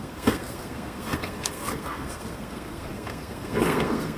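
Small clicks and rustles of metal tweezers and nitrile-gloved hands working in the gravel of a succulent's pot, a few in the first two seconds and a louder rustle near the end, over a steady low rumble.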